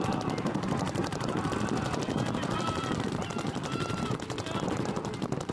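Paintball markers firing in rapid strings, several guns at once, a dense fast crackle of shots that keeps going throughout.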